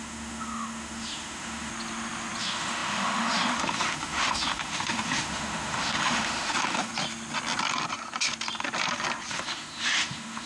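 Plastic A-pillar gauge pod being worked loose and pulled off the pillar of a VW MK4 GTI: a run of plastic clicks, knocks and handling noises that starts about three and a half seconds in, with the sharpest clicks around seven and a half to eight and a half seconds in.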